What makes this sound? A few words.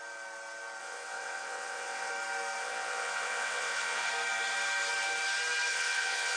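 riding mower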